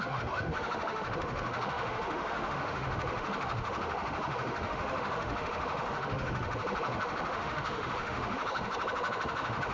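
Large stacked horn-loudspeaker sound system blaring a fast, rapidly repeating siren-like warble effect over low bass.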